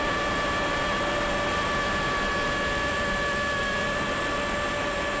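Model aeroplane's motor and propeller running at a steady cruise, a constant whine over a rush of wind, heard from a camera mounted on the aircraft.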